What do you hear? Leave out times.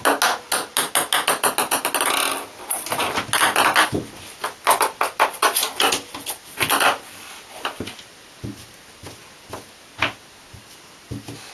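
Ping-pong ball bouncing and clattering around an empty bathtub as a kitten bats at it. A few scattered taps come first.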